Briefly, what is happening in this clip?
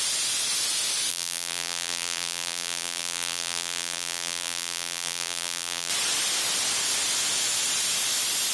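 Steady loud hiss.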